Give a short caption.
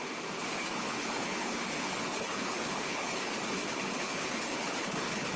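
Warehouse conveyor machinery running with a steady rushing noise and a faint high whine, broken by a few knocks.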